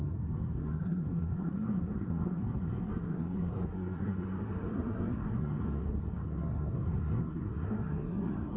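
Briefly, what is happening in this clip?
Car engine and road noise heard from inside the car as it climbs a mountain road, the engine note shifting with throttle.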